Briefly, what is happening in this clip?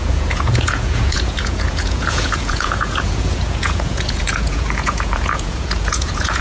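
Dachshund chewing on a small chew: faint, irregular crunching and clicking of teeth.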